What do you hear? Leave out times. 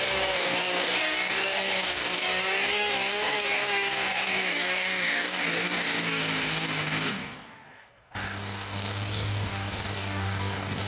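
Pulling vehicles' engines running hard in a string of cuts. First a pickup's engine runs at full power.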